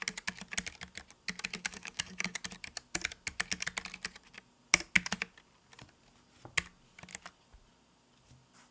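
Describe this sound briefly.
Typing on a Keychron K3 low-profile wireless mechanical keyboard with low-profile optical white switches, set on a desk mat: fast runs of keystrokes broken by short pauses.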